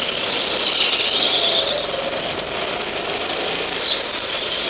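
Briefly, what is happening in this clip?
Small petrol go-kart engines running hard, their pitch rising and falling as the karts accelerate and lift through the corners.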